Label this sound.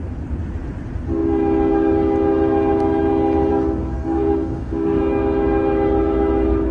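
train horn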